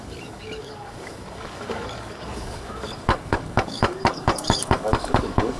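Wooden mallet striking a carving chisel into a limewood bird blank, sharp knocks in an even rhythm of about four a second, starting about three seconds in. Before that, faint outdoor background with a few faint bird chirps.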